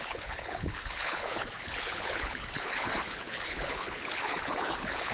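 River water swishing and splashing around waders as people wade step by step through knee-deep current, with a dull thump just under a second in.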